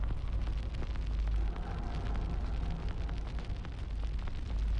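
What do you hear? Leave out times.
A fire burning: a steady low rumble with many small crackles and pops.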